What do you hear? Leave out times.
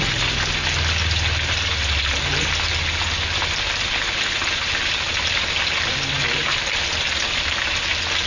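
Chicken pieces deep-frying in a wok of hot oil: a steady sizzle with fine, scattered popping crackles.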